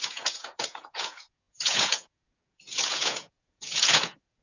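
Sheets of paper rustling and crinkling as they are handled, in about five short bursts of half a second or so, each cut off sharply.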